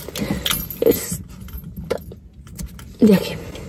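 Keys on a key ring jingling and clicking as they are handled, in a few light scattered clicks.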